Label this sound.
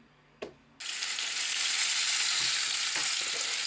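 frying fish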